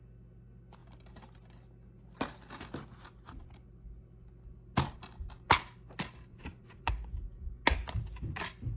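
Plastic DVD case handled and opened, with irregular clicks, taps and knocks that grow louder and more frequent from about halfway, over a low steady hum.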